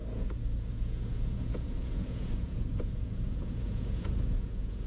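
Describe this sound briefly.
Cabin noise of a 2010 Mini One Diesel driving along a wet lane: a steady low rumble of engine and tyres on wet tarmac, with a few faint ticks scattered through it.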